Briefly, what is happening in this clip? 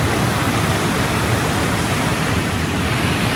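Water gushing through an open sluice in a lock gate and churning into the lock chamber as it fills: a steady rush of falling water.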